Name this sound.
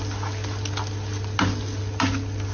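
frying eggs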